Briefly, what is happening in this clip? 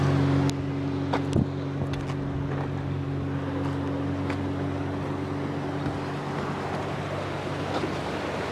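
Fast-flowing floodwater rushing steadily through a swollen channel.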